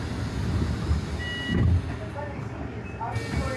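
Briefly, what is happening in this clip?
Steady rumble of a moving bus heard from inside the passenger saloon.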